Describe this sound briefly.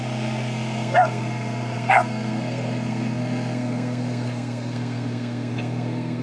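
A small dog barking.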